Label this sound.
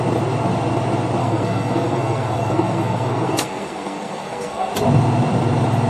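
washing machine motor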